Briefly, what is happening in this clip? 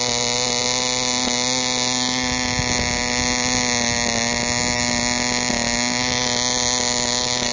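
1959 Allbon Bambi 0.15 cc two-stroke model diesel engine running steadily at high speed, turning a small nylon propeller: a continuous high-pitched buzz whose pitch wavers slightly now and then.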